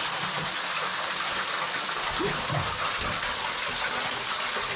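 Small underground waterfall in a limestone cave: water falling and splashing steadily onto rock.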